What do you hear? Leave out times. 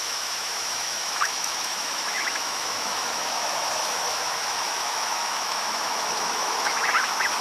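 A steady high-pitched insect chorus, with short scattered calls from a flock of feeding mallards over it.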